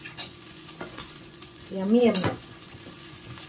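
A steel spoon stirring a thick curry as it simmers in a stainless steel pan, with a low sizzle and a couple of sharp clicks of the spoon against the pan. A short voiced sound comes about one and a half seconds in.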